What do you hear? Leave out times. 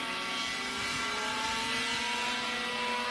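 Radio-controlled model airplane in flight, its engine and propeller making a continuous whining drone.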